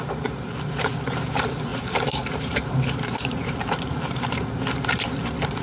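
A person chewing a mouthful of food close to the microphone, with a few short sharp clicks, the clearest about two and three and a half seconds in.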